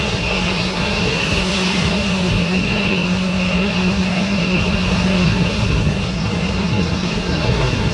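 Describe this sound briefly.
Embraer ERJ-145-family regional jet's two rear-mounted turbofans running at taxi power: a steady high whine over a low hum.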